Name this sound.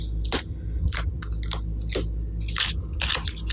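slime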